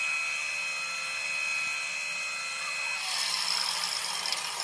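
Hydraulic hose crimping machine running with a steady whine. About three seconds in it changes to a rougher, noisier machine sound that stops abruptly at the end.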